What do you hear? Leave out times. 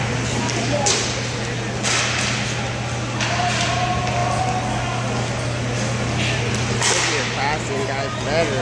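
Roller hockey play in an echoing indoor rink: sharp clacks of sticks and puck at irregular intervals over a steady low hum.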